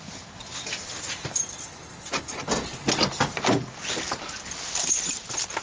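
Keys jangling along with footsteps and handling knocks as someone walks to a pickup's driver door and climbs into the cab, with several louder thumps around the middle.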